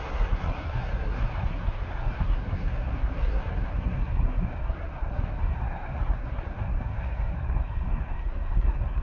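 Strong wind buffeting the microphone with an uneven low rumble, over the steady engine noise of a distant four-engine jet airliner on approach.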